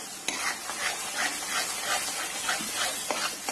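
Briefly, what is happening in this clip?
Thick onion-tomato masala paste sizzling in oil in a metal pan while a spatula stirs and scrapes through it.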